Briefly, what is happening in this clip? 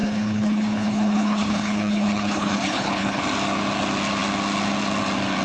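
Diesel farm machinery at a maize silage harvest running steadily: a Fendt tractor with a silage trailer and a self-propelled forage harvester chopping maize.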